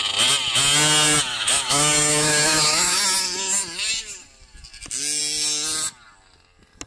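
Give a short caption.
HPI Baja 1/5-scale RC buggy's two-stroke petrol engine revving up and down in repeated loud bursts, dropping back to a lower, quieter running pitch between them.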